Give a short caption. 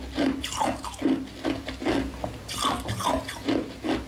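Close-up crunching of hard, clear ice cubes being bitten and chewed.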